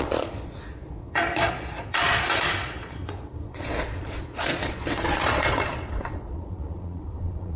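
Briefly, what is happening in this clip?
Steel square-tube frame with a small wheel being handled on a concrete floor.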